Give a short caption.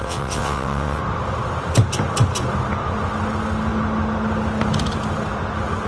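Diesel shunting locomotive's engine running steadily as it rolls slowly through a rail yard.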